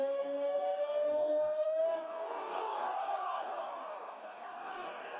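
A man's voice holding one long "oh" shout, slowly rising in pitch, that breaks off about two seconds in, leaving the arena crowd's noise.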